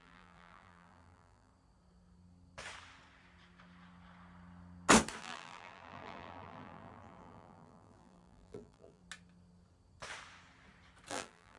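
A .50 calibre Dixie Gun Works Tennessee Mountain percussion muzzleloading rifle fires once, almost five seconds in. It is a sharp, loud report with a long echo that fades over a couple of seconds. Several fainter bangs and a few small clicks come before and after it.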